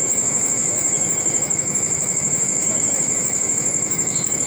Soundscapes > Nature
Night Crickets on a Quiet Road – Goa Ambience
Nighttime ambient sound recorded on a silent road in Goa, India. Crickets fill the air with a steady, natural rhythm. Peaceful and atmospheric—great for late-night rural or tropical scenes.
ambience, ambient, field-recording, nature